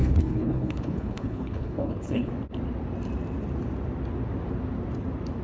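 A foil-lined bagel wrapper crinkling with scattered light clicks as the bagel is handled and torn, over a steady low rumble.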